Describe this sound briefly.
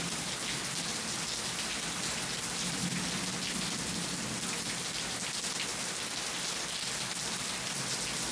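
Steady rain falling, with close individual drops splattering.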